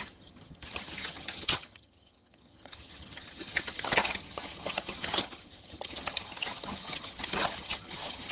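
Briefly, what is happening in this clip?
Plastic and paper packaging crinkling and tearing as a package is unwrapped by hand, in irregular stretches broken by a few short pauses.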